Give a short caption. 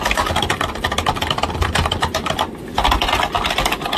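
Keyboard keys tapped rapidly in runs of clicking keystrokes, with short pauses between the runs.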